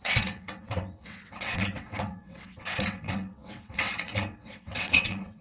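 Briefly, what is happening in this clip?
A socket ratchet loosening a 15 mm skid-plate bolt.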